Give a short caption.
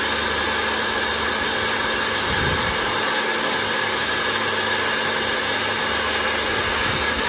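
Pressure washer running steadily, its wand spraying a high-pressure jet of water at the base of a tank.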